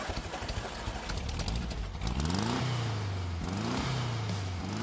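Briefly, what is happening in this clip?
A car engine running.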